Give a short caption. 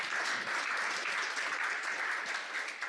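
Audience applauding.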